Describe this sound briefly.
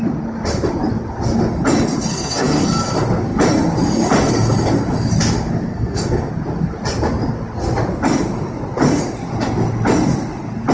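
An R160B subway train rolling past at low speed, its steel wheels knocking sharply and irregularly over rail joints and switch points, over a steady low rumble and hum.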